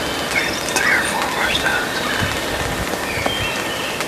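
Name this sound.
wild turkey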